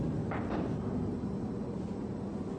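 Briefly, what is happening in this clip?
A few short, sharp knocks or clacks over a steady hiss and low hum.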